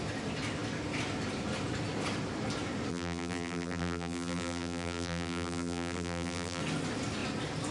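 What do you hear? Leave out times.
Water running and splashing as a stainless steel film developing tank is filled with rinse water and poured out into a sink.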